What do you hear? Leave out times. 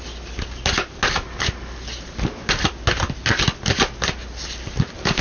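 A deck of tarot cards being shuffled by hand: a faint, irregular stream of quick card flicks and slaps.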